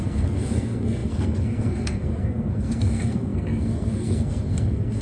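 Fabric rubbing and rustling against the phone's microphone as it brushes along hanging clothes on a store rack, over a steady low rumble.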